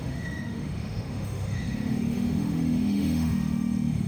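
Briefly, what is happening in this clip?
Busy city street traffic: motor scooters, cars and trucks passing with engines running, and a few short horn toots.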